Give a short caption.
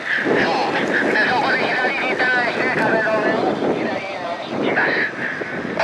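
Indistinct voices of people talking.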